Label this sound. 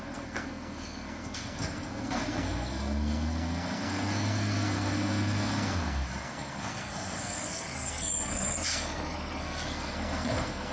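garbage truck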